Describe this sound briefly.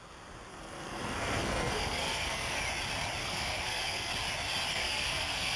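Express passenger train running through a station at speed.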